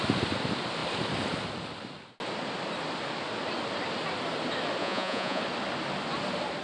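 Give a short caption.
Steady rush of a rain-swollen river running high and fast.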